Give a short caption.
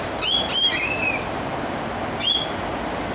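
Rainbow lorikeets calling: short, high-pitched screeches in quick pairs and clusters, repeated several times with pauses between.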